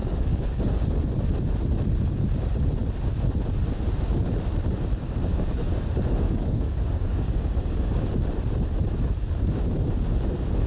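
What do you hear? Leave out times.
Steady wind rushing over the camera microphone of a motorcycle being ridden at speed, the KTM 1290 Super Duke R's V-twin engine running underneath.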